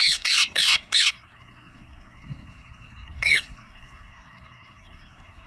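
Pet Indian ringneck parakeet squawking: four loud, harsh calls in quick succession, then a single call about two seconds later.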